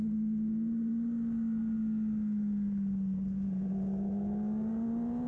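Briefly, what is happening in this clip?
Kawasaki superbike's inline-four engine at race pace, heard from an onboard camera.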